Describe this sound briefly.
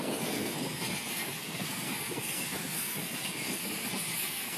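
Diesel locomotive horn sounding two long multi-tone blasts.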